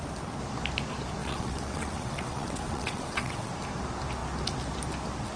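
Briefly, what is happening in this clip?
Elderly cat eating crumbled tofu from a plate.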